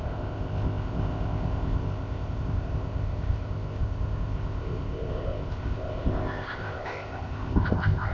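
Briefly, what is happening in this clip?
An open tuk-tuk in motion: a continuous low rumble and rattle from the wheels and frame over a stone-paved street, with a faint steady motor hum.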